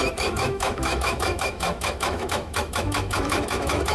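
Hydraulic rock breaker on a Kobelco excavator hammering a rock face in a rapid, even train of blows, about eight a second, over a steady low hum.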